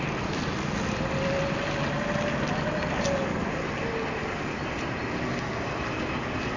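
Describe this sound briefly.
Steady outdoor noise with wind on the microphone and a faint distant engine hum that drifts slightly in pitch mid-way.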